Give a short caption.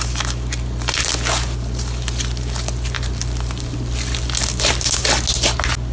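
Clear-glue slime with gold leaf sheets being pressed, poked and stretched by hand: scattered faint clicks and crinkles, with clusters of crackling pops.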